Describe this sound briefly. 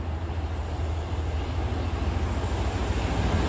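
Diesel locomotive hauling a passenger train on approach: a steady low engine drone with rail noise, growing evenly louder as it nears.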